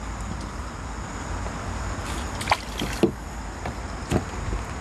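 A few short splashes and knocks about two and a half to four and a half seconds in, as a hooked fish is scooped into a landing net at the water's surface, over a steady low outdoor rumble.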